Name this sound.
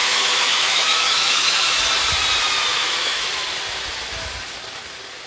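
server fans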